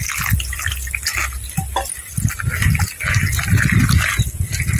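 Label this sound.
hand mixing batter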